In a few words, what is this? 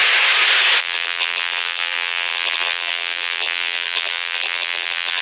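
model train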